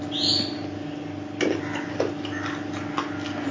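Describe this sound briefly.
Close-up eating sounds of rice being chewed by hand-fed mouthfuls: wet lip smacks and mouth clicks, with three short squeaky sucking sounds from the lips. A steady low hum sits underneath.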